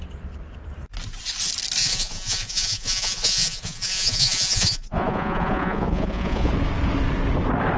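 A few light clicks over a low hum. Then the crackling rustle of the plastic shrink-wrap on a pack of water bottles being handled. Then, from about halfway in, a steady rush of wind on the microphone with a low rumble of tyres and traffic while cycling along a road.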